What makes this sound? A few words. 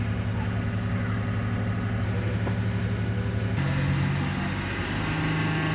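truck engine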